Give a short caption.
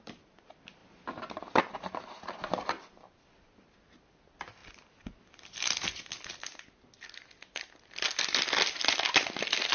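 Crinkling of a counterfeit Pokémon booster pack's foil wrapper being handled and torn open, in several bursts.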